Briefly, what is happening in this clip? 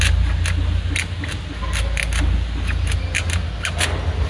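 A blade cutting and scraping into a young papaya trunk to open it for a graft.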